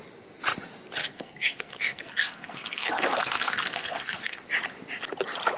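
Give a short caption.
West Highland white terrier swimming and coming ashore in shallow water: a few short splashes from its paddling.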